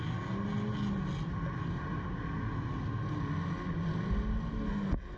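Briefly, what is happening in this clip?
Several old banger-racing cars' engines revving up and down at once, overlapping with no single engine holding a steady pitch.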